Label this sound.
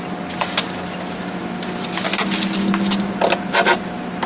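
bar clamp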